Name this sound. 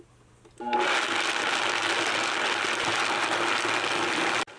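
blender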